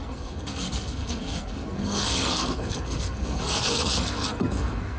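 Plant plug trays and their shipping packaging being handled: two rubbing, scraping swishes about two and four seconds in, and a sharp click shortly after the second.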